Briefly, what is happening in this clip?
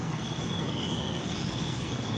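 Steady background hum and hiss, even throughout, with no distinct strokes or knocks standing out.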